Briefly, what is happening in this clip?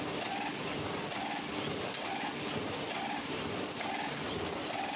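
Curioni 2800NT inline box machine's servo-driven wire stitching section running at production speed: a fast, even rhythm of metallic stitching strokes over a steady machine hum.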